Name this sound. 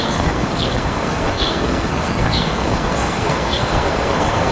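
bird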